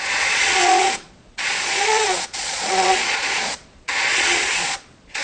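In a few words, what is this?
airbrush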